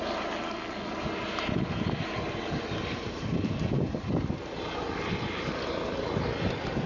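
A steady engine drone with irregular low rumbles from about one and a half seconds in.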